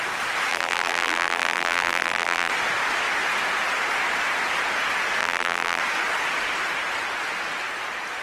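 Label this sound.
audience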